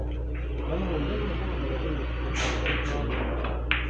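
Carom billiard balls and cue clicking: a run of sharp clicks in the last second and a half, the sharpest and loudest just before the end, over a low steady hum and faint chatter.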